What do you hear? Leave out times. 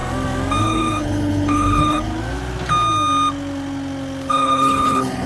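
Caterpillar 259D compact track loader's diesel engine running, its pitch rising and falling as it works.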